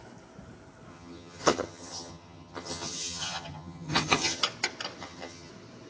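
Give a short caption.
Hand wrench working the strut's mounting bolts, making scattered sharp metal clicks and knocks.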